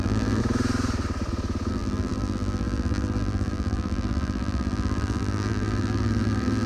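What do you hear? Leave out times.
Suzuki DR-Z400 dual-sport motorcycle's single-cylinder four-stroke engine running on a dirt trail, its note rising and falling as the throttle opens and closes, with a few clattering knocks.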